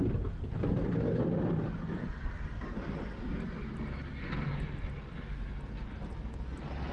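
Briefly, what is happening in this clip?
Low, steady vehicle rumble mixed with wind rumbling on the microphone.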